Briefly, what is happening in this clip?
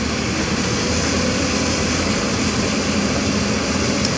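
Diesel engines of heavy quarry vehicles running steadily.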